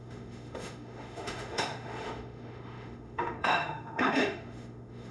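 Dishes and cutlery clattering and clinking, a handful of separate knocks with the loudest pair about three and a half seconds in, over a steady low hum.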